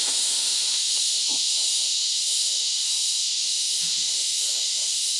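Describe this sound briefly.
Align T-Rex 600 nitro RC helicopter in flight.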